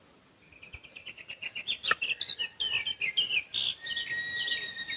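A bird singing: a rapid run of short, high chirps that grows louder, then one long steady whistled note over the last second and a half.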